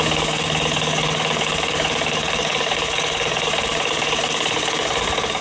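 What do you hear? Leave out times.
Battery-powered electric motor of a toy helicopter playset running steadily, swinging the helicopter around on its boom arm with the rotor turning.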